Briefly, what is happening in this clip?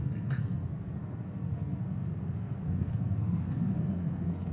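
Steady low rumble of a New Jersey Transit commuter train, heard from inside the passenger car.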